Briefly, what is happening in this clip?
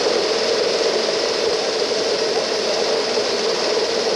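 Steady mechanical din of a running 1913 Allis-Chalmers vertical triple-expansion steam pumping engine, under an even hiss, with no single knock or beat standing out.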